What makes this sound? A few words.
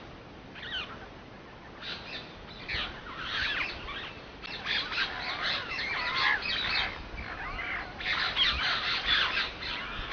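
bird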